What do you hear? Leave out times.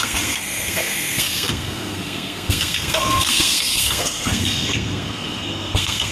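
Automatic rotary tube filling machine running, with a steady motor hum.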